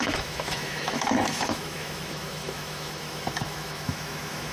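Handling noise from a handheld camera being carried round a workshop: a few sharp clicks and knocks near the start and again about a second in, then fainter ticks, over a steady low hum.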